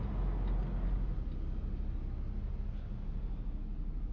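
Semi truck's diesel engine running steadily at low speed, heard from inside the cab as the truck creeps into a parking spot.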